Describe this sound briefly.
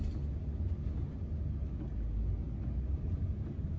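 Steady low rumble of a vehicle's engine and tyres, heard from inside the cabin while it drives slowly along a wet, muddy dirt track in the rain.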